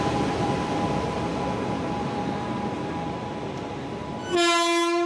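WAG-9H electric locomotive and its coaches passing close by: a steady rumble of wheels on rail joints with a faint steady whine. A loud, single-pitched train horn blast cuts in near the end.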